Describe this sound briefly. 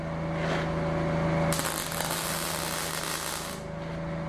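Arc welder tack-welding steel legs onto a steel frame.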